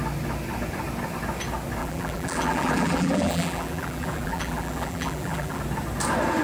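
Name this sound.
ventilator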